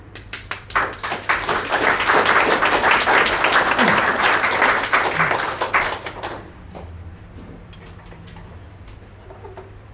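Audience applauding, swelling to a peak about three seconds in and dying away after about six seconds, leaving a quiet room with a steady low hum.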